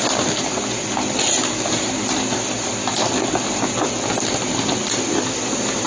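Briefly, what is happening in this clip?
Wrapping paper rustling and tearing and a cardboard toy box being handled, in scattered short bursts over a steady low hiss.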